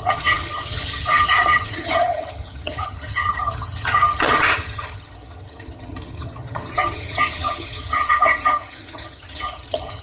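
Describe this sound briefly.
Minced chicken breast sizzling in a nonstick wok while a wooden spatula stirs and scrapes it around the pan, the meat being fried dry for a noodle topping.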